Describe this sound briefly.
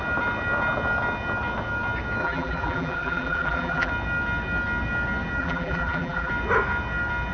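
GE ES44AC locomotive's multi-note air horn sounding one long held chord, growing louder as the train approaches.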